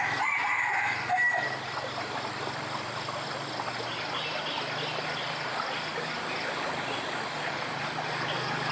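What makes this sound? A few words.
rooster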